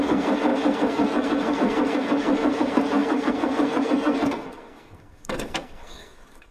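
Forklift engine cranking on its electric starter with the choke on, a rhythmic churning for about four and a half seconds without catching. After a brief pause come two shorter cranks near the end.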